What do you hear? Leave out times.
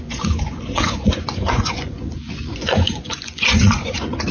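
Dry kibble being crunched and chewed by a pet eating from a ceramic bowl, in a run of short, irregular crunches.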